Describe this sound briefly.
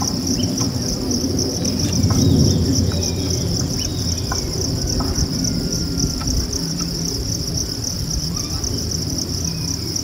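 Steady high-pitched insect trill, finely pulsing without a break, with short falling chirps repeating through it and a low rumble that swells a few times.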